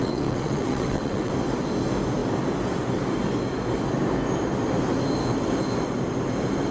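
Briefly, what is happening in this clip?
An R142 subway train running through the station: a loud, steady rumble of steel wheels on rail, with a thin, high-pitched wheel squeal held over it.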